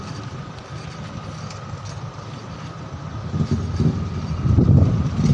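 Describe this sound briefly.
Steady engine and traffic hum.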